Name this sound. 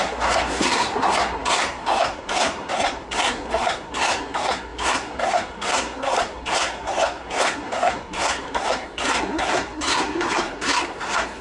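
chaff cutter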